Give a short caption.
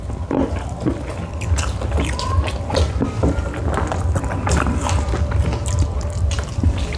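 Two people eating mutton biryani with their fingers: soft chewing, mouth smacks and small clicks as hands work the rice on the plates.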